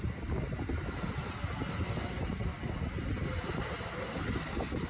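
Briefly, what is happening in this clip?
NJ Transit bilevel passenger coaches rolling past at close range: a steady rumble of steel wheels on rail, broken by frequent irregular clicks and knocks from the wheels over the track.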